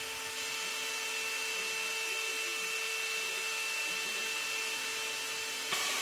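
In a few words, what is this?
CNC router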